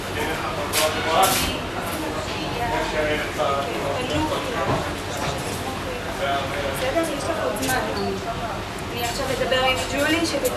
Alley, Market, Muazin, Good-morning, Arabic, Hebrew
Acre, Israel, 3 May 2018